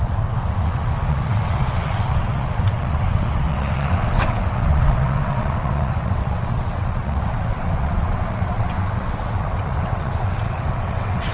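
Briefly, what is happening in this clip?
Steady low rumble of wind on the microphone across an open field.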